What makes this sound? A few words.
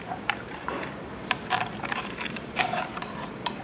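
spoon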